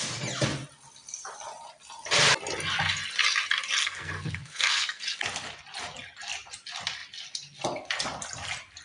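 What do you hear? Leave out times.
Water sloshing and splashing as hands rub soaked beans in a plastic bowl in a stainless steel sink, loosening their skins.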